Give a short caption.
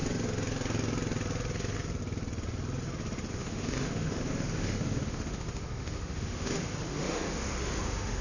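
Trials motorcycle engine running at low speed, its revs rising and falling as the bike is ridden.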